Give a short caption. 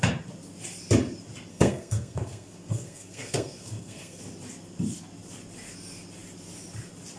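Hands patting and pressing a piece of soft dough against a silicone baking mat on the counter.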